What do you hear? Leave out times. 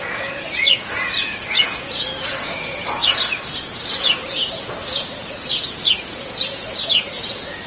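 A chorus of many small birds chirping continuously, a dense stream of short, high, quickly falling notes.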